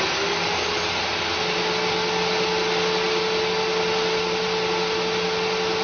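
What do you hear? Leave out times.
Stomer wet/dry shop vacuum: a few knocks of its tubes being handled.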